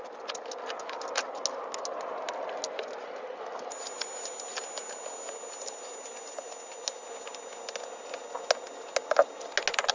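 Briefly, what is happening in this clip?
Gloved hands working on a balsa wing frame laid over plastic wrap: scattered small clicks, taps and rustles.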